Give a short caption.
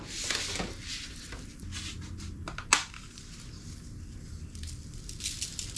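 Plastic meat packaging and a disposable aluminium foil pan crinkling and clicking as raw beef strips are handled into the pan.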